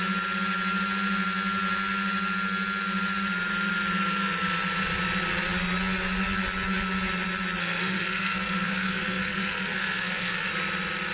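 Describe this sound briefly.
An F550 hexacopter's six brushless motors and propellers whining steadily, recorded on board.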